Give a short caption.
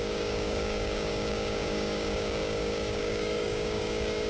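Motorcycle engine running at a steady speed, loud, over a constant rushing noise.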